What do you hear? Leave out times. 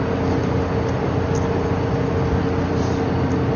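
Steady hum of an Amtrak Northeast Regional train standing at the platform: a low drone with two held tones from the train's running equipment, unchanged throughout.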